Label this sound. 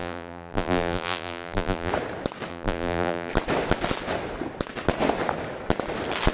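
fireworks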